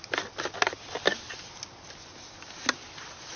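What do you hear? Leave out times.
Light clicks, clinks and rustles of a mug and camp cookware being handled, likely while cold water is added to hot coffee. They come in bursts.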